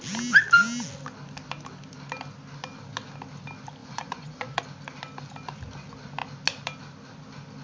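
A spoon stirring milk and cornflour in a bowl, tapping and scraping against the sides in many quick, irregular clicks, with a louder clink that rings briefly near the end. About half a second in, a short high-pitched voice-like call cuts across the stirring.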